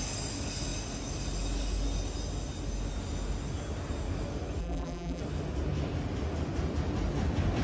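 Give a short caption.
Freight train of enclosed autorack cars rolling past: a steady, loud rumble of steel wheels on rail.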